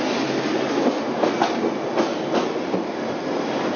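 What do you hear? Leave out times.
London Underground Bakerloo line 1972 Stock tube train running past along the platform, its wheels clicking over the rail joints in an uneven clatter over a steady rumble.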